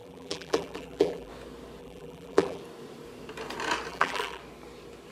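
Several short, sharp knocks and clicks of objects being handled on a work table, the sharpest about two and a half seconds in, with a brief scuffing noise around three and a half seconds in.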